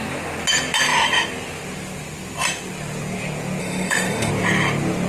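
Metal spoon clinking against a ceramic dinner plate. There are four sharp clinks: two in quick succession just under a second in, one a little past halfway, and one more about a second before the end.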